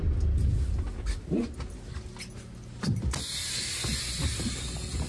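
School bus engine shut off with the ignition key: its steady idle cuts out right at the start. What follows is quieter, with a couple of short falling squeals, a steady hiss setting in about three and a half seconds in, and a sharp click near the end.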